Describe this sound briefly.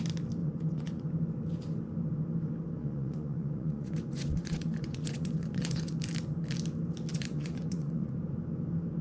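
A small clear plastic parts bag crinkling in the hands.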